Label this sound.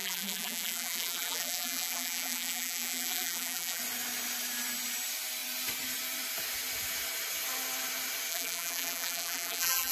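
rotary tool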